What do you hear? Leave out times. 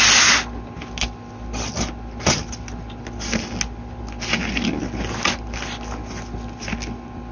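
Packing tape on a cardboard shipping box being slit with a pocketknife and ripped open.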